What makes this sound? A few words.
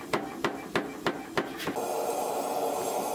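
power hammer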